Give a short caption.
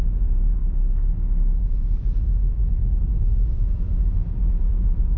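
Steady low rumble of road and engine noise heard inside the cab of a moving van.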